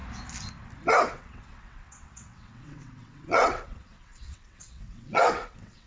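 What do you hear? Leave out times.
A dog barking.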